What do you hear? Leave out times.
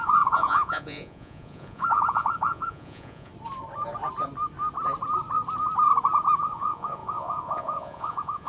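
Zebra dove (perkutut) cooing: repeated phrases of rapid, stuttering coos, one after another with short pauses.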